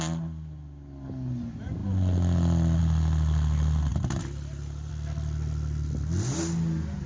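2016 Cadillac XTS's V6 engine idling at the exhaust tips, with two quick throttle blips about half a second in and again about six and a half seconds in: each time the revs climb sharply, then drop back to idle.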